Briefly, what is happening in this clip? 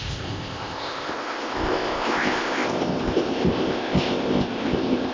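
Kayak paddle strokes splashing the water beside an inflatable kayak, with wind rumbling on the microphone.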